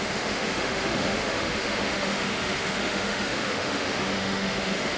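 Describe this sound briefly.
Lathe with a hydraulic copy turning attachment running its automatic cycle, the spindle, hydraulic power pack and cutting tool making a steady, even machine noise with a constant low hum as a steel bush is turned.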